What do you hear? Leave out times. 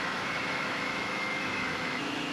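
Countertop food processor running with flour as boiling water is poured in, mixing it into a hot, crumbly dough: a steady motor whir with a faint whine.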